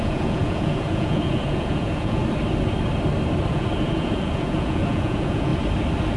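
Steady low rumble inside a coach bus's passenger cabin, the engine running as the bus moves slowly in stop-and-go traffic.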